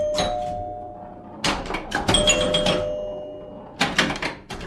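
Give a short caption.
Metal pen panels and gates clanking as they are climbed over and stepped on: a string of irregular knocks, each leaving a ringing metallic tone that slowly dies away.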